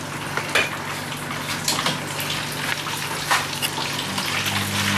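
Hot oil sizzling steadily around breaded pork and chicken katsu frying in pans, with a few sharp clicks of metal tongs against the pan. A low steady hum grows louder near the end.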